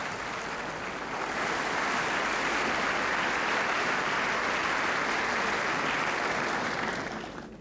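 Large hall audience applauding, swelling about a second in and dying away near the end.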